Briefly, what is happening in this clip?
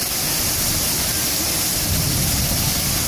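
Heavy downpour: rain pouring steadily in a dense, even hiss.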